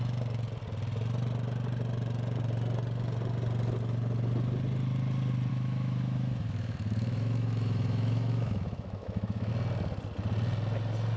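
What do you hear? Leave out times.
2006 Polaris Sportsman 450 ATV's single-cylinder four-stroke engine running while the quad is ridden, its pitch rising and falling with the throttle.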